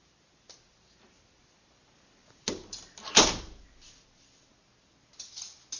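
An interior door being handled: two faint clicks, then two sharp knocks about two and a half and three seconds in, the second the loudest, and a few lighter clicks near the end.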